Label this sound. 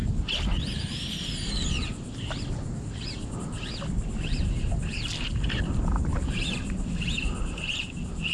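bird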